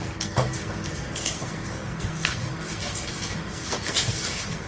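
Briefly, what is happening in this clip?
Paper being handled.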